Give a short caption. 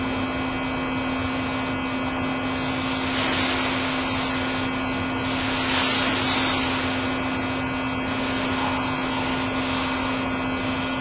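Steady electrical hum with one constant low tone and fainter steady high tones.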